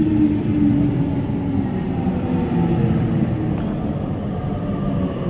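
Sydney Trains Waratah (A set) double-deck electric train pulling into the platform, steady motor tones over the rumble of its wheels.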